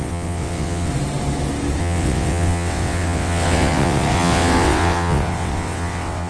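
Street traffic: a vehicle engine running with a steady low hum, then a car passing by, loudest about three and a half to four and a half seconds in. A single sharp click near the end.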